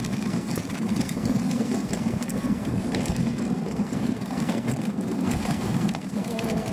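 Dog sled gliding over a packed snow trail: a steady low rumble of the runners on snow, with scattered knocks and rattles from the sled.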